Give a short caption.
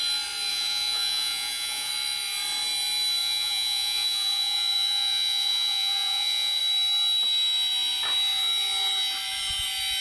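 Aircraft autopilot gyroscope's three-phase gyro rotor spinning at full speed after its 400 Hz supply has been disconnected, so it is coasting: a steady high-pitched whine made of several tones. A few soft knocks come from the housing being handled and turned.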